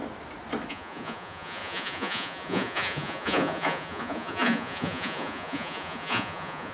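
Scattered small metallic clicks and taps of hands starting a brake line's flare nut into the port of a new master cylinder, with a sharper click about two-thirds of the way in and another near the end.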